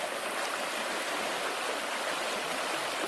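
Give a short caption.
Shallow rocky river rushing steadily over stones and riffles, with a few sharp splashes or knocks as stones are handled in the water.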